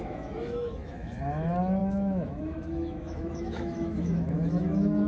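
Cattle mooing: a long moo that rises and falls about one and a half seconds in, more calls after it, and a longer, louder moo near the end.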